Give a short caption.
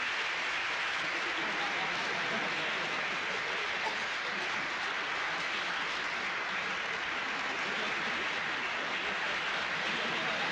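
Audience applause.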